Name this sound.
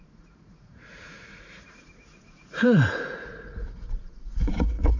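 human grunt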